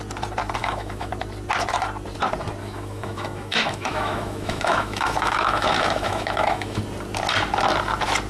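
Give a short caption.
Hard plastic clicking, tapping and rubbing as snap-on wheels are pressed onto the metal axles of a plastic toy sports car, in irregular bursts with a few sharper clicks.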